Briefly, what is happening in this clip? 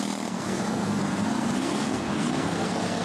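Factory Stock race car engines running around a dirt oval, several engine notes overlapping, their pitch rising and falling as the cars go by.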